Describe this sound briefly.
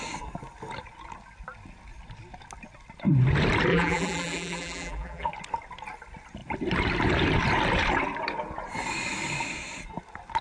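Scuba diver breathing through a regulator underwater.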